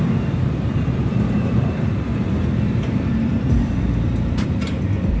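An engine running steadily with a low rumble, with a few light clicks over it.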